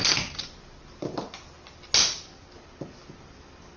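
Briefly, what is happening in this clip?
Tegu magnetic wooden blocks clacking together as they are placed and pulled apart by hand: irregular sharp clacks, some single and some in quick clusters, with short pauses between.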